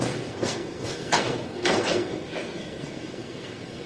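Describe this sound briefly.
Freight train's hopper wagons rolling past at track level.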